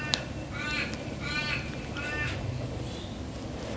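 A bird calling faintly four times in a row, about two-thirds of a second apart, with one light tap just before the second call.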